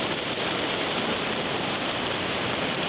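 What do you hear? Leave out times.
Muddy stormwater runoff from a storm drain rushing across the beach into the surf.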